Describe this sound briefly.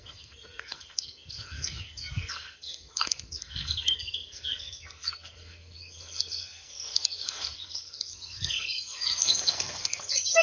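Dawn chorus of songbirds: many overlapping chirps and phrases.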